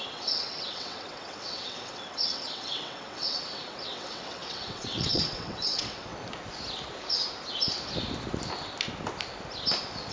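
Small birds chirping repeatedly, short high chirps every half second to a second, with soft low thuds of a horse trotting on the arena footing in between.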